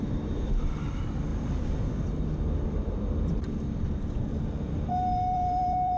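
Steady low rumble of the boat's Yamaha 150 outboard motor running, with a faint hum. About five seconds in a single steady high tone starts and holds for about two seconds.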